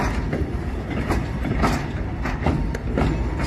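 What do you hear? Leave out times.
Container freight wagons rolling past at close range: a steady rumble of steel wheels on rail, with a continual clickety-clack of clicks as the wheelsets pass over rail joints.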